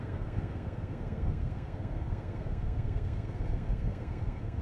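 Motorcycle engine running steadily at low speed, heard from the rider's seat, with a rumble of engine and road noise.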